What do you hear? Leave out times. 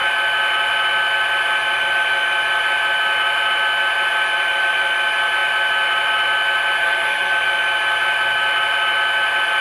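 ESU LokSound decoder in an N scale Kato SDP40F model locomotive, playing a steady diesel-engine idle through the model's small speaker while the locomotive stands still.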